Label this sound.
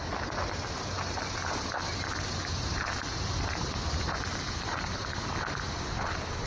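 footsteps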